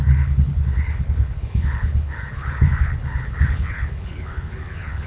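Crows cawing in a run of short repeated calls, about three a second, over a low rumble.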